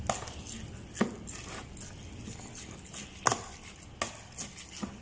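Metal spoon stirring a wet rice and chopped-vegetable filling in a plastic tub: soft squishing with several irregular light clicks of the spoon against the container.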